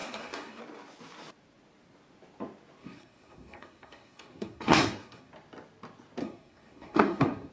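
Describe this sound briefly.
Kitchen clatter: a run of knocks and clunks as things are handled and set down, three of them louder.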